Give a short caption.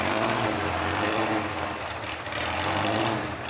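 Vintage open two-seater sports car's engine revving as the car moves off at low speed, swelling and easing several times.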